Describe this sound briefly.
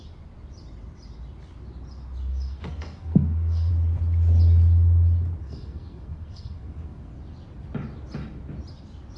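Small birds chirping over and over in the background while garlic, beet pieces and herbs are dropped and packed into a large glass jar.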